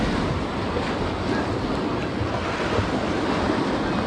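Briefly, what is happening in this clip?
Sea swell washing and breaking against the rocks below, a steady rushing noise, with wind on the microphone.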